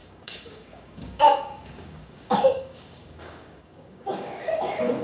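A man coughing with his mouth full while eating: three short coughs, then a longer throaty one near the end.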